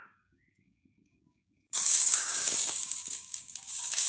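About two seconds in, a loud sizzle starts suddenly as oil hits a hot iron tawa heated over a wood fire, and goes on hissing steadily.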